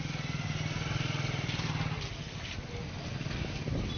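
Motorcycle engine running close by, a low steady putter that eases off a little past the middle and swells again near the end, over general street noise.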